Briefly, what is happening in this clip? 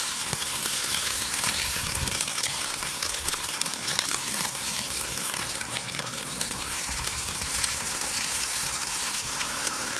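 Lamb chops sizzling in a frying pan on a portable gas canister stove: a steady crackling hiss dotted with fine spits and pops.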